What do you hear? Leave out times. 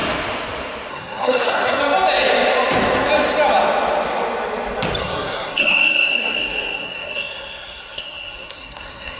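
Indoor futsal game in a reverberant sports hall: players' voices calling out across the court.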